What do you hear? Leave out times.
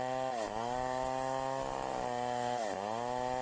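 Two-stroke chainsaw ripping lengthwise along a large log.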